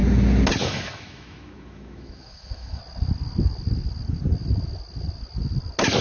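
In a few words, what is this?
rifle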